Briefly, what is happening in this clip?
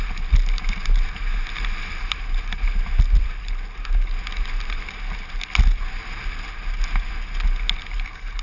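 Mountain bike running fast down a rough dirt trail: tyres on loose dirt, the bike and its parts rattling, with frequent sharp knocks from bumps. Wind buffets the microphone throughout as a low rumble.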